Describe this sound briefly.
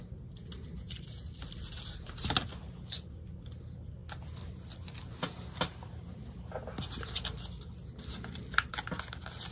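Masking tape being peeled off a freshly airbrushed model part, strip by strip.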